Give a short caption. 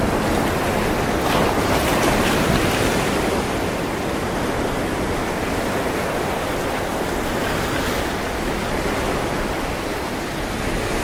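Sea waves washing on a shore.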